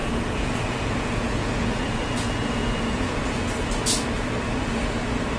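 Inside a New York City subway car running into a station: steady rumble of the wheels and running gear, with a short sharp hiss about three and a half seconds in.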